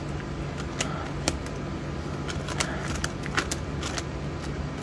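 Light rustling and scattered soft clicks of banknotes and plastic binder envelopes being handled and counted.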